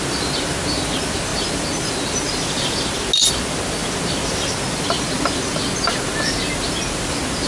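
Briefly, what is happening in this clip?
Hollow plastic body halves of a 1967 Talking Barbie handled on a cutting mat.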